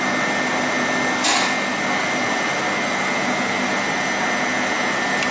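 Standing electric train's ventilation and auxiliary equipment running with a steady hum, with one short sharp click about one and a half seconds in.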